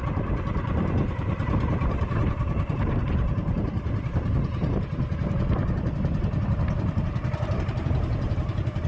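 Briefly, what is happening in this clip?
Outrigger boat's engine running steadily.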